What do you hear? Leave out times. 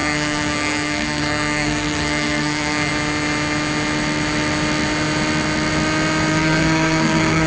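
Tek Sumo foam flying wing's brushless electric motor and propeller, heard from onboard in flight: a steady drone with a high whine over rushing air.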